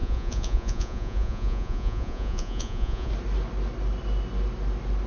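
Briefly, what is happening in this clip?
Computer mouse clicks.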